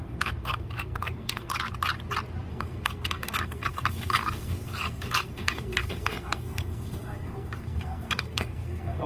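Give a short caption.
A spoon scraping and clicking against the sides of a small bowl in quick, uneven strokes, stirring a thick sauce into a paste.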